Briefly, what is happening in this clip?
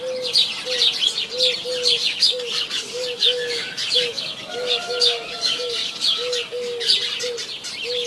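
Small songbirds chirping and singing throughout.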